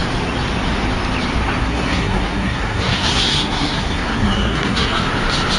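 Steady low wind rumble on the microphone, with two short scratchy sounds about three and five and a half seconds in.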